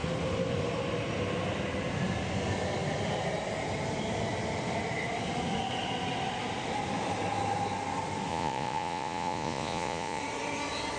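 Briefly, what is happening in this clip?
Class 345 electric multiple unit accelerating past, its traction motors whining in a pitch that rises steadily, over the rumble of its wheels on the rails.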